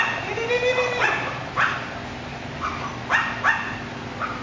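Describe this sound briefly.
A small dog barking again and again in short, high-pitched barks, often in quick runs of two or three.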